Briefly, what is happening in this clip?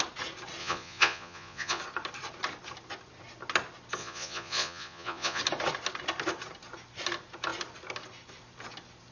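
Irregular light clicks, taps and rustling as plastic ink tubes are pressed into their guides in the printer's plastic housing.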